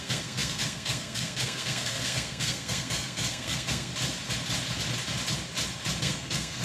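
Fast, steady drumming in an unbroken driving rhythm, the Samoan log-drum beat played for a fire-knife dance.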